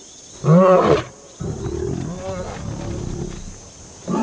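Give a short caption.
Male African lion roaring.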